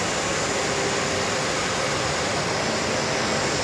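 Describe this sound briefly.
CNC diamond-wheel edge grinder for automotive glass running, its spindle grinding the edge of a glass sheet: a steady loud grinding noise with a few faint humming tones underneath.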